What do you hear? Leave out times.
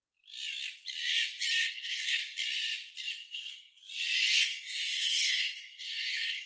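Fox mating calls.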